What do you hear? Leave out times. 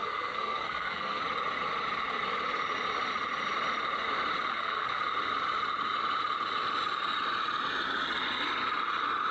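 O gauge model diesel locomotive running past with a train of steel coil wagons.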